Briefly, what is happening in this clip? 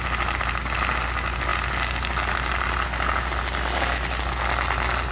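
Fireworks going off.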